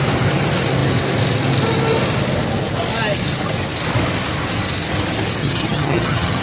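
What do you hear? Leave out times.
Steady engine and road noise heard from inside a moving bus.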